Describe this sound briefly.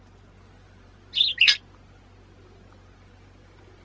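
Budgerigar chirping.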